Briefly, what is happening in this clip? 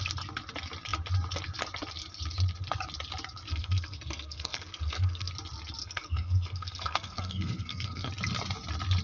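Whole fish deep-frying in hot oil in a wok: continuous sizzling with many small crackling pops.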